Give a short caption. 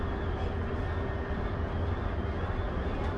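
Bus cruising at speed, heard from inside at the front: a steady low drone of engine and road noise, with a constant whine running through it.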